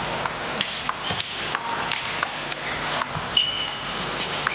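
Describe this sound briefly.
Celluloid table tennis ball being struck back and forth in a fast rally: a string of sharp, irregular clicks off rubber paddles and the table, over the steady hum of an arena crowd.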